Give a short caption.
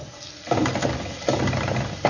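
Hot oil sizzling in a pot while fried garlic is lifted out with a spatula, with sharp clicks of the spatula on the metal.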